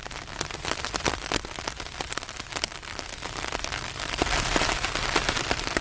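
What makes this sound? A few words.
rain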